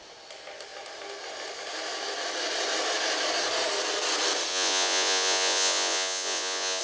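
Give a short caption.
Radio static from a ghost-hunting radio (spirit-box style session).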